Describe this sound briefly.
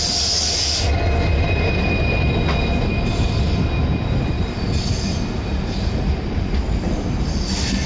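Passenger train rolling slowly through a station, heard from alongside the coach: a steady rumble of wheels on rail with repeated short bursts of high wheel squeal.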